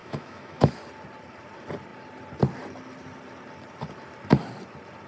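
Embroidery needle punching through cotton-linen fabric, with stranded cotton floss drawn through after it. The sharp taps come in pairs, about one pair every two seconds. The louder tap of each pair sometimes carries a brief rasp of thread.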